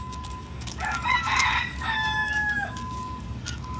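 A rooster crows once, starting about a second in: a rough first part, then a long held note that dips at the end, about two seconds in all.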